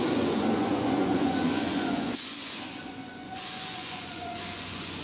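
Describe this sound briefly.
Keihan electric train running through its braking.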